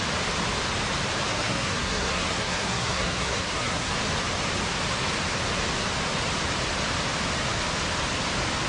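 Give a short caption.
Waterfall pouring onto rocks, with the creek rushing over stones below: a steady, even rush of water with no change in level.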